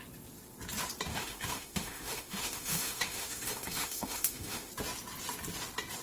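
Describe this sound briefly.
Sliced coconut and whole spices frying in shallow oil in a pot with a low, steady sizzle.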